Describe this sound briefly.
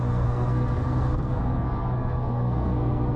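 Ski-Doo Expedition 550 snowmobile's fan-cooled two-stroke twin engine running steadily under way.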